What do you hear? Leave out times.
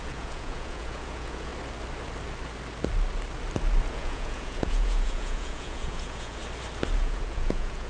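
Steady rain falling.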